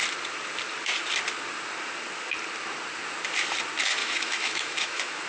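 Small gas burner hissing steadily under a graphite crucible of melting metal, with scattered sharp clicks and crackles. The sharpest click comes about 0.8 s in, and a quick cluster of them follows about three to four and a half seconds in.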